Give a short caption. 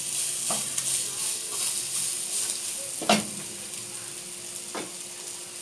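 Diced calabresa sausage and garlic sizzling as they fry in oil in an aluminium pot, stirred with a wooden spoon that knocks against the pot now and then.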